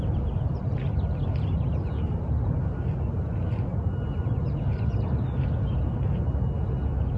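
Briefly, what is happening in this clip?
Birds chirping and trilling over a steady low background rumble.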